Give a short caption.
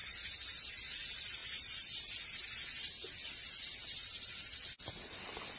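Steady high-pitched hiss that changes abruptly at several cuts.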